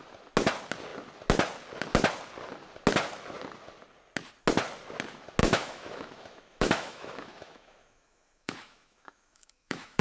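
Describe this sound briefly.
Nico The Last Battle firework battery (25 mm calibre) firing.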